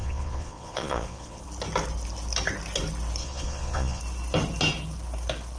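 A wooden spatula stirring a chunky chicken stew in a stainless steel pot, with irregular scrapes and knocks against the pot over a steady low hum.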